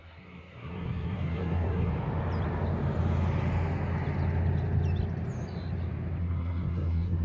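A motor vehicle passing by: a steady low rumble that builds about half a second in and fades near the end. Faint bird chirps sound above it.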